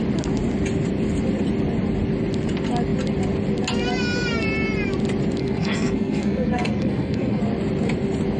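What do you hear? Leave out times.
Steady cabin noise of a jet airliner taxiing, its engines running with an even hum.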